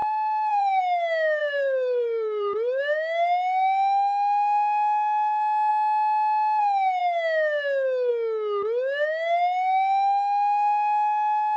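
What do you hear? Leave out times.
Japanese police car siren wailing.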